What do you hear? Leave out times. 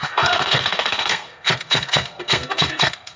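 Airsoft electric guns (AEGs) firing.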